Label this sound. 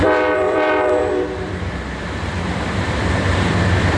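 freight train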